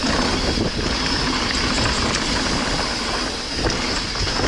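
Wind buffeting the microphone as a downhill mountain bike rides fast down a dirt trail, its tyres rumbling over the ground, with a few knocks and rattles from the bike over bumps.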